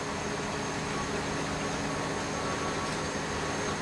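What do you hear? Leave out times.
Track-tamping machine running steadily, its machinery giving a constant hum with a thin high whine.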